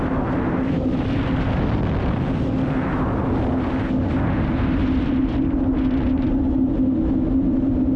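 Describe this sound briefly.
Yamaha WaveRunner personal watercraft running at a steady cruising speed, its engine a constant drone.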